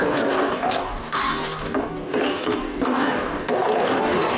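Carbon-fibre motorcycle tail section being handled and pressed into place on the frame: repeated hollow knocks, clicks and rubbing of the panel.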